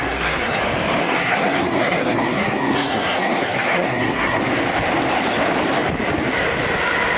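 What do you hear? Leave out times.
National Express East Anglia electric multiple unit passing fast through the station close by: the steady rumble and rail noise of the passing train.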